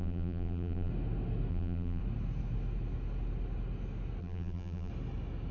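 Automatic car wash tunnel running, a steady low rumble heard through the glass wall, starting abruptly at a cut.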